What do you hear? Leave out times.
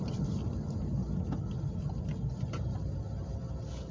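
Low, steady rumble of a car heard from inside the cabin, with a few faint clicks.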